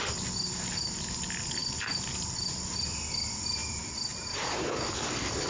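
Insects chirping steadily in the background: a constant high drone with a pulsed chirp repeating a couple of times a second. Over it come a sharp wooden click about one and a half seconds in and a brief rustle of wood and bark being handled around four and a half seconds in.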